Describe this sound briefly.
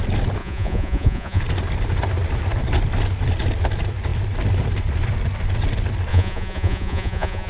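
Wind buffeting the microphone of a mountain bike's handlebar-mounted camera while riding down a rocky trail, a steady low rumble. Frequent clicks and rattles from the knobbly tyres running over loose stones and the bike shaking throughout.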